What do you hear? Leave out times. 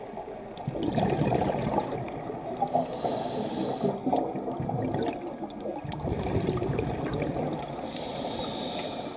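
Scuba regulator breathing, recorded underwater.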